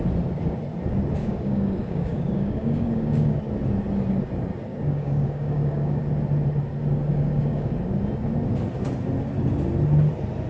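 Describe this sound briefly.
A moving vehicle running, its motor hum stepping and gliding up and down in pitch several times over a constant low rumble.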